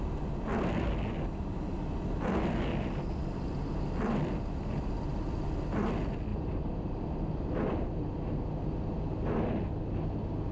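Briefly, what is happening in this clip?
MAN truck's diesel engine running steadily on the road.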